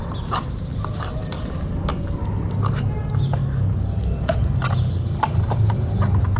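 Irregular sharp clicks and taps of an opened tin can of cat food being handled while a tuxedo cat eats from it, over a low steady rumble.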